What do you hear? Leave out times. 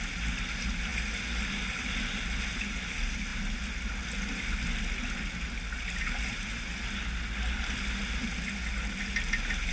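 Water rushing and hissing along the hull of a sailboat moving under sail, over a steady low rumble of wind on the microphone.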